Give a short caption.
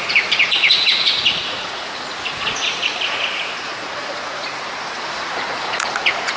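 Rufous hornero pair singing their duet.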